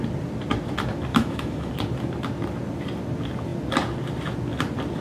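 Light, irregular clicks and taps of a clear acrylic stamp block, loaded with butterfly stamps and acrylic paint, being pressed down onto paper and handled by fingers; the loudest click comes about three and a half seconds in.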